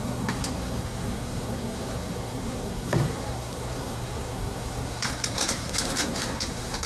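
Small, light clicks and taps from a painted tile being handled over metal pins on a wooden disc: one sharper click about a third of the way in, then a quick irregular run of about a dozen small clicks near the end, over a faint steady low hum.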